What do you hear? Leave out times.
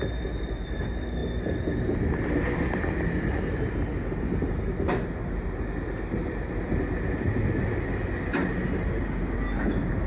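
GO Transit bilevel passenger coaches rolling slowly past on the rails.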